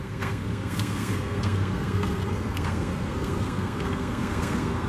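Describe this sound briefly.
A motor vehicle engine running steadily, its hum shifting in pitch now and then.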